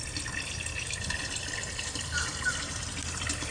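A steady wash of noise like running water, with a few faint short high chirps about two and a half seconds in.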